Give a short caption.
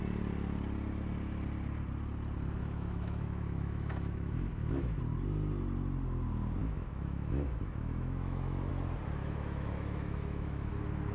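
Motorcycle engine catching and settling into a steady run.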